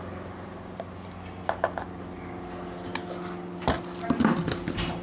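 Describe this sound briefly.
Scattered light clicks and knocks of a tub of protein powder, its scoop and a shaker bottle being handled, over a steady low hum.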